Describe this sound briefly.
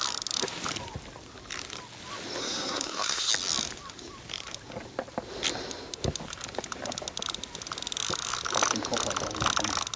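Fishing reel being wound in, its gears and ratchet clicking rapidly in several spells.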